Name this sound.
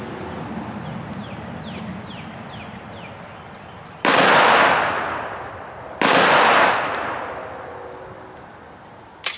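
pistol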